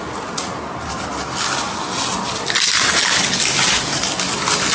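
Clear plastic wrapping crinkling as it is handled and pulled open. It is faint at first and loudest about three seconds in.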